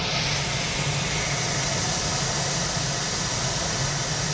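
Steady rushing airflow in a glider's cockpit in flight, with the wind coming in through an open canopy side window.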